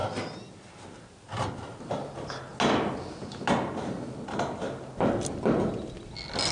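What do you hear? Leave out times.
Cordless drill/driver running with a hex bit on steel building siding.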